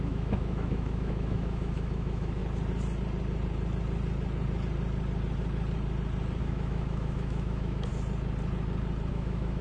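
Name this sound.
car engine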